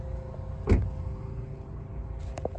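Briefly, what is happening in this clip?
2010 Honda Pilot's doors being handled and shut: a few sharp thumps.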